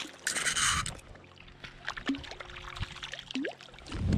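A brown trout splashing at the surface of shallow stream water, one short, sharp splash about half a second in. Near the end there is a low thump.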